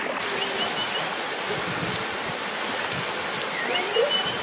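Steady rushing of the Loue river's flowing water.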